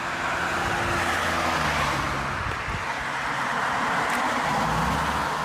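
Two cars passing on the road one after the other, their tyre noise and engine hum swelling and fading; the second is a silver coupe going by close near the end.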